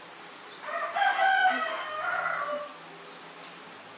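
A single pitched animal call lasting about two seconds, beginning about a second in, rising to a peak and then trailing off in a second, lower part.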